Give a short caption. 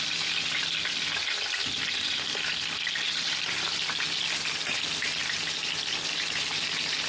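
Breaded chicken fillets shallow-frying in hot oil in a stainless steel pan, a steady crackling sizzle.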